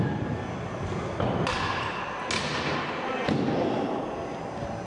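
Kick scooter wheels rolling over wooden skatepark ramps, a steady rumble broken by several sharp clacks and thuds as the scooter hits the ramp surface.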